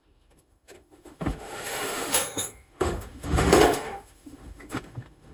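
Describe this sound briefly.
Heavy metal scraping and rubbing as a cast-iron Logan lathe is wrestled and shifted by hand: a few small knocks.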